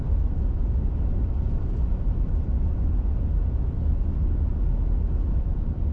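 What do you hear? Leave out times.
Car driving, with a steady low rumble of engine and road noise.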